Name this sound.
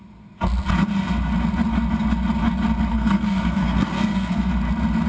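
car engine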